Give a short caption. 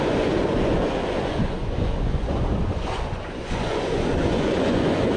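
Sea surf breaking on the shore in repeated swells, with wind buffeting the microphone.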